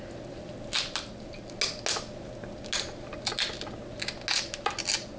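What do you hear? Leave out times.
Close-miked eating of king crab legs.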